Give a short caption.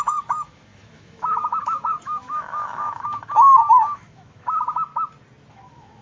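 Zebra doves (perkutut) cooing and answering each other in long runs of quick, rippling coos with short pauses between phrases, the calls overlapping in places.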